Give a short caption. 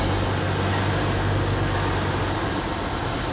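Single-engine light aircraft's piston engine and propeller droning steadily inside the cabin on final approach.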